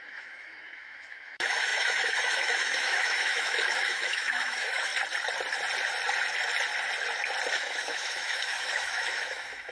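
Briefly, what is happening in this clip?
Water gushing from a hose and splashing onto a stone surface as something is washed by hand.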